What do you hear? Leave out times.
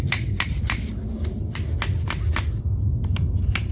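Claw hammer tapping repeatedly on a plastic tube slipped over a motorcycle fork tube, driving the fork dust cap down into the fork leg.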